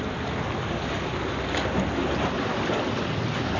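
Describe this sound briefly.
Steady wash of small sea waves against a rocky shore.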